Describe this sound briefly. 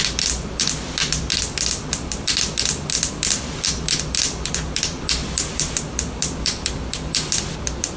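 Long fingernails tapping rapidly on a hard countertop: a dense run of quick, sharp clicks that never lets up.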